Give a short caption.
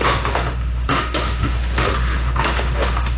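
Cardboard box and packaging being opened and handled: a run of irregular scrapes, rustles and light knocks, over a steady low hum.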